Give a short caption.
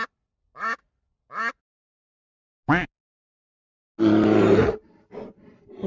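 A string of different animal and bird calls.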